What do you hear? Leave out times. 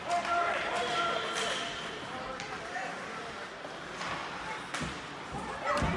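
Ice hockey game play in a rink: repeated thuds and slams of pucks and players against the boards and sticks on the puck.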